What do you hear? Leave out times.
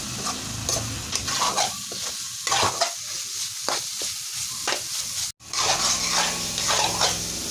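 Beef fry with grated coconut sizzling in a metal pan while a steel spoon stirs and scrapes the pan in quick repeated strokes, keeping the masala from sticking to the bottom.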